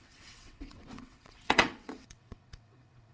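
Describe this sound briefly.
Handling noises.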